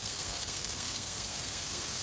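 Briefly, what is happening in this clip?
Skewered prawns frying in hot mustard oil in a flat pan: a steady, even sizzle.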